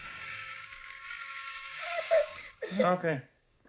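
A battery-powered toy drill whirring steadily, its small motor stopping about two and a half seconds in; a short spoken "okay" follows.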